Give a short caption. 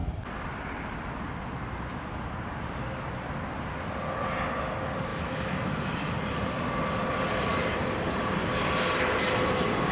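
Gulfstream business jets' turbofan engines on landing approach: a steady jet rumble with a faint whine that bends slowly in pitch as the first jet passes.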